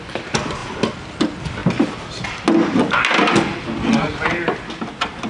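Irregular clicks and knocks of hand tools, a ratchet wrench being worked by hand, with indistinct voices in the background.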